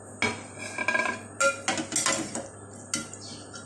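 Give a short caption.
Steel serving spoon clinking and scraping against an aluminium cooking pot as cooked biryani rice is scooped up: several sharp knocks, some with a short metallic ring.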